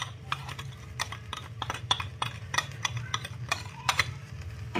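A metal spoon clinking and scraping against a glass bowl in quick, irregular taps as powdered seasonings are scraped out of it into a wok.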